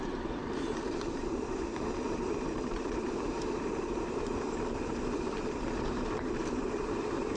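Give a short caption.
Electric mountain bike being ridden along a trail. A steady hum, likely from the drive motor, runs under tyre rumble, with many small clicks and rattles from the bike.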